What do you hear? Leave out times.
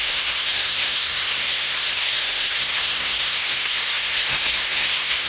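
Chicken skewers, Adana kebabs and sausages sizzling on a hot ribbed grill plate as oil is brushed over them: a steady hiss.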